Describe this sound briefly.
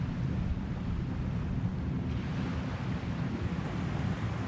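Wind buffeting the microphone over small lake waves washing on the shore.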